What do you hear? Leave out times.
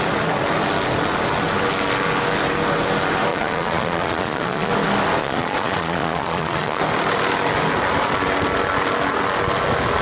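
Small helicopter hovering close by while stringing rope along power-line poles, a loud, steady rotor and engine drone.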